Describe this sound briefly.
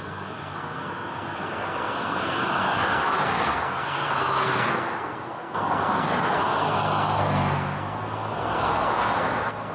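Highway traffic passing close by: cars, a truck and a minibus go past one after another, each swelling up and fading.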